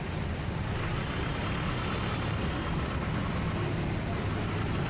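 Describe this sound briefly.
City bus in motion.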